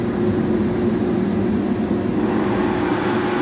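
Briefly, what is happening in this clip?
Forced-draft burner of a powder-coating curing oven running steadily as the oven heats up. Its blower and flame make a continuous drone with a constant low tone.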